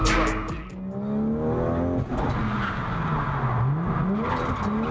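Nissan Silvia S14 drift car's engine heard from inside the cabin, revs rising and falling repeatedly with tyre skid noise under it. A rapid crackle of clicks dies out about half a second in; the revs sink to a low note about three and a half seconds in, then climb steeply and hold high.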